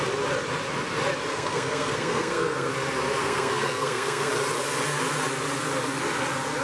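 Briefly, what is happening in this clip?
A pack of winged outlaw karts racing on a dirt oval, their small engines running hard and rising and falling in pitch as they go through the turns.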